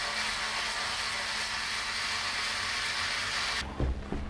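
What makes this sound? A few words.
cordless drill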